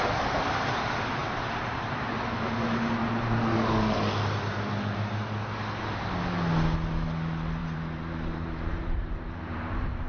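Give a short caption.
Outdoor engine and traffic noise.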